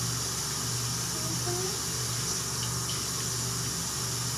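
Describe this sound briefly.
Bathroom sink tap running steadily as a rabbit is washed under it, with a low hum underneath.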